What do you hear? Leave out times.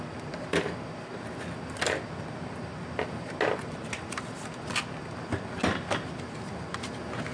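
Bottom cover of an ASUS TUF FX505D laptop being pried off with a plastic card: its plastic clips click and snap loose one after another, with short scrapes of the card along the seam.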